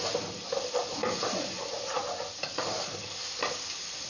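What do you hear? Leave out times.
Sliced onion and garlic sizzling in olive oil in an aluminium pan, being browned, while a wooden spoon stirs them and scrapes and taps against the pan.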